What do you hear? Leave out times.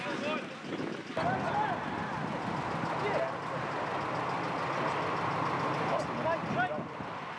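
Players shouting and calling to each other on an outdoor football pitch, short scattered shouts over a steady rushing background noise.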